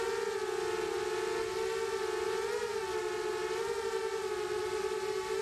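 FPV quadcopter's electric motors and propellers whining as it flies, heard from its onboard camera: a steady two-note whine whose pitch wavers slightly up and down with the throttle.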